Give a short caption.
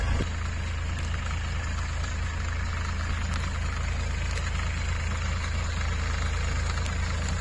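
Massey Ferguson 7250 DI tractor's diesel engine running steadily as it pulls and drives a round straw baler through paddy straw.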